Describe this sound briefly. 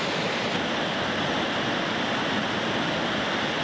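Water of the Maligne River rushing through the canyon's cascades: a steady, unbroken wash of noise.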